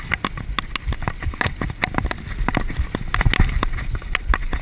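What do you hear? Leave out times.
Mountain bike descending a dirt singletrack at speed: a continuous, irregular clatter and knocking as the bike and its suspension fork bounce over roots and bumps, over the rush of tyres on dirt and passing air.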